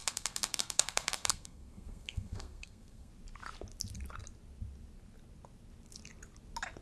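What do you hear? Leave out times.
Close-miked wet mouth sounds from licking: scattered tongue and lip clicks and smacks.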